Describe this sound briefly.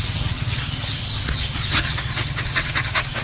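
Dog digging in sand with its front paws: scattered short scrapes and scratches, over a steady high insect drone.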